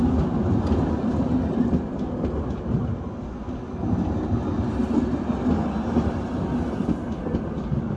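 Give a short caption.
Hellenic Train passenger train passing a few metres away, a steady loud rumble with the wheels clattering over the rail joints.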